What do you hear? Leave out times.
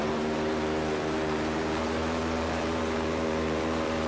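Airboat engine and propeller running low and uneven.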